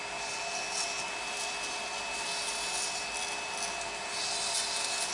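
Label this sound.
servo motor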